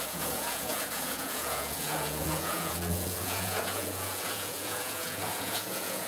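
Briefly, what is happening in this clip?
Water cannons on a pirate-ship water-shooting game spraying steadily, a continuous gush of water jets, with fairground voices behind.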